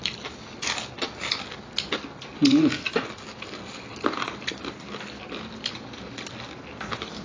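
Close-up crunching of crispy deep-skinned pork, air-fried lechon kawali, being bitten and chewed: a run of irregular sharp crackles, with a short hummed 'mm' about two and a half seconds in.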